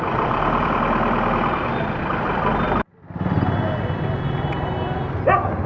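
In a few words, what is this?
street ambience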